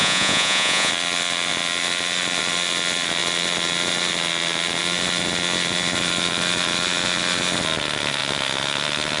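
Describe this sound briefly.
Small two-stroke model airplane engine running flat out on a test stand with a steady high-pitched buzz.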